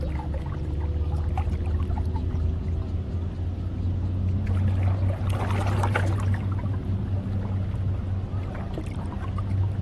Liyu Lake, Shoufeng Township - Lake Sound
Lake Sound, There are yachts on the lake
Zoom H2n MS+ XY
Hualien County, Taiwan, 28 August